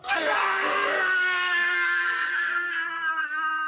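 A person screaming: one long, loud scream that starts ragged and then holds a single steady pitch for over three seconds before breaking off.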